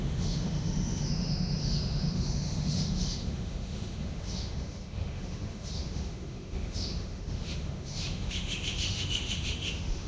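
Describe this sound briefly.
Birds chirping and calling again and again over a steady low background rumble.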